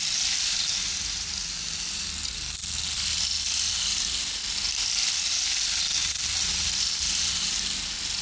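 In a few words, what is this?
hiss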